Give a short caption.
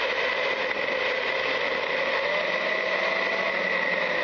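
Traxxas UDR RC truck's brushless electric motor and drivetrain running, heard from onboard, with a steady high whine and a lower tone that rises and falls as the truck speeds up and slows down, over constant rumble from the tyres on grass and gravel.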